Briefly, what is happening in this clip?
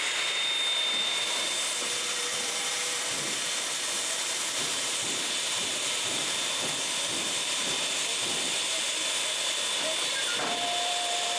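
Standing K-36 narrow-gauge steam locomotive hissing steadily at rest.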